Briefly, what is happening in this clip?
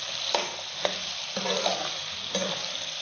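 Sliced potatoes sizzling steadily as they fry in hot oil in a pan.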